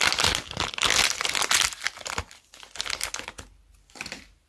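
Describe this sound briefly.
Small plastic zip-lock bags of foam balls and plastic beads crinkling and crackling as they are squeezed and handled, with the beads shifting inside.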